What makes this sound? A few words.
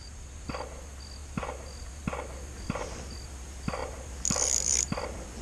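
cricket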